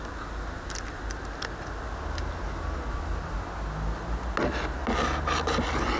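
A sharp click about four and a half seconds in, then a second click and about a second of scraping and rubbing, over a low rumble.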